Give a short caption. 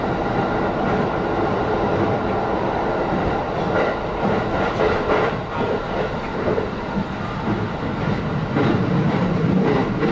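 Cabin noise of a JR East E531 series electric multiple unit running at speed: steady rumble of wheels on rail.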